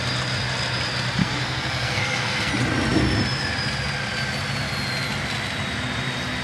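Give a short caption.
HO scale model diesel locomotives rolling past, their sound decoders playing a steady diesel engine rumble with a faint high whine gliding over it.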